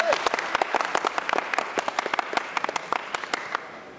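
Audience applause, many hands clapping, thinning out to scattered claps and dying away just before the end.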